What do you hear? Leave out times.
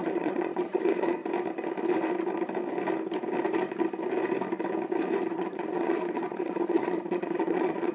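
Small drip coffee maker brewing: water boiling and gurgling up through the machine in a steady bubbling sputter.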